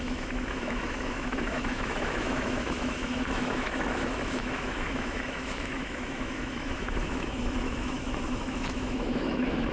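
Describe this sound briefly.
Mountain bike rolling fast downhill on a dirt fire road: steady rush of wind on the microphone and tyres running over dirt and gravel, with a low steady hum and the odd rattle.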